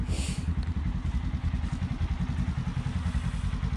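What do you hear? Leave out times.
Polaris RZR side-by-side's engine idling steadily, a low rumble with a fast, even pulse.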